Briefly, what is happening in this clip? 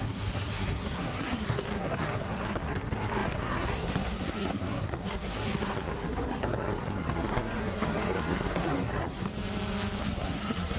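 Small multirotor drone's motors and propellers running steadily, heard from its onboard camera as a constant hum with wind rush.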